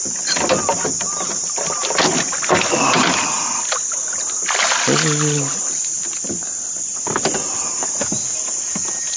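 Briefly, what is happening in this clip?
A hooked small black bass splashing and thrashing at the surface as it is played to the boat.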